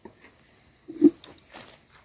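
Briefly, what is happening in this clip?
A wooden stick scraping and knocking faintly inside an aluminium pot, working loose thick dog-feed mash stuck to the bottom and sides.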